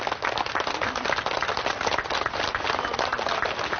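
A crowd of guests applauding, many hand claps overlapping in a steady, dense patter.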